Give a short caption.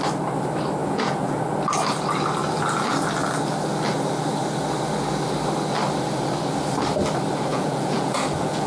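Close-miked eating sounds: chewing with scattered clicks of chopsticks and tableware.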